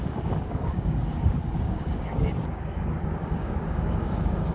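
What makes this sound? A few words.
ship's horn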